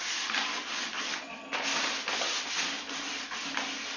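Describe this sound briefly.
Hand sanding the wooden bed of a wagon with sandpaper.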